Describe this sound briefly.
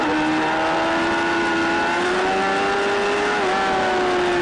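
Kawasaki ZXR400's inline-four engine at high revs on track, recorded onboard with heavy wind noise.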